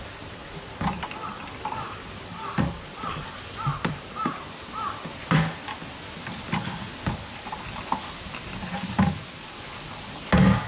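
A series of separate knocks and clunks of equipment being handled, the loudest about three-quarters of the way through, with a bird calling a run of short rising-and-falling notes in the first half.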